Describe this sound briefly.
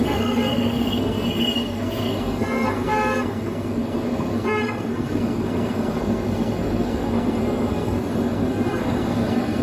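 A steady low mechanical drone.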